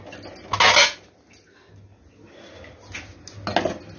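Steel cooking pots and utensils knocking and clattering: a loud knock at the start and another about a second in, then a run of rapid clinks near the end, over a faint low steady hum.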